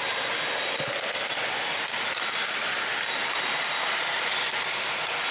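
H0-scale model train running along the track: a steady hiss with small irregular clicks from the wheels on the rails.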